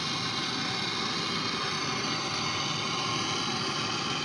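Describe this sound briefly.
Handheld gas torch on a yellow disposable gas cylinder, its flame hissing steadily while brazing a copper pipe joint on a refrigerator compressor.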